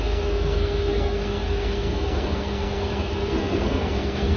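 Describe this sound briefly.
Hanshin 5001-series resistor-controlled commuter car running, heard from inside the car: a steady low rumble of wheels on rail under a steady whining tone.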